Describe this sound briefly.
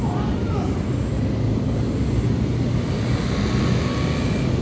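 Low, steady rumble of a distant engine.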